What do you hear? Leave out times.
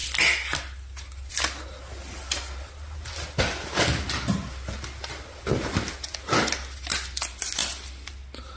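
Sticky rubber tire-plug strips being peeled apart from their paper backing: irregular bursts of paper tearing and crinkling with a few sharp clicks of needle-nose pliers, over a faint low hum.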